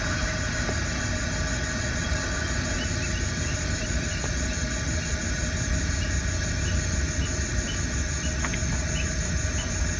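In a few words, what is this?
insects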